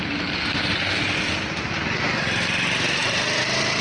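A motor vehicle's engine running, growing louder over the last couple of seconds, with a single light click about a second in.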